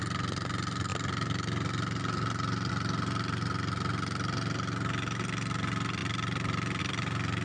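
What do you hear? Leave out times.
Upright two-cylinder dompeng diesel engine of a wooden river boat running steadily at speed, over a constant hiss of water and air rushing past.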